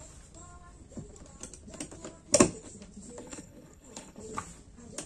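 Small metal clicks and taps from a bit driver working on the pivot screw of a balisong knife, with one sharp, louder knock about two seconds in.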